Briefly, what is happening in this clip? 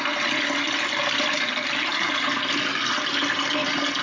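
Water running and rushing steadily in a stainless-steel kitchen sink.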